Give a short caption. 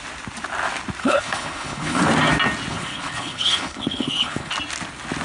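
A cut evergreen Christmas tree's branches rustling and scraping as it is shoved into a pickup truck bed, with a man's effortful grunts.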